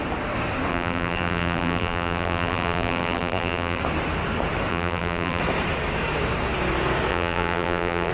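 Steady city street traffic noise: vehicles passing on the road, with two faint clicks a little past halfway.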